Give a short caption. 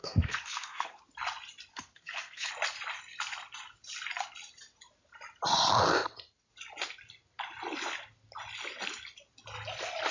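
Pond water splashing and sloshing in a run of short irregular splashes.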